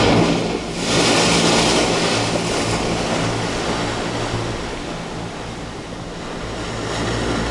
BoulogneSur Mer-Sea wall
Surf resonating in a pipe through the sea wall